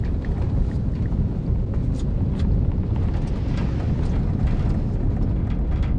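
A vehicle driving slowly on a rough road, with a steady low engine and road rumble and a few light knocks.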